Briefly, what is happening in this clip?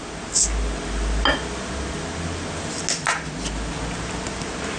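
Spice shaker jars shaken over a glass bowl of raw chicken.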